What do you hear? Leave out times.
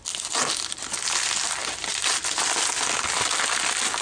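Plastic mailer bag and bubble wrap crinkling and rustling as they are cut open with a folding knife and unwrapped by hand, with a few sharp knocks along the way.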